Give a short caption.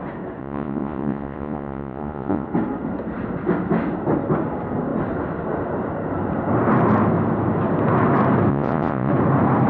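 Keio Line electric train running, heard from just behind the driver's cab: steady rumble with sharp clicks from the wheels over rail joints.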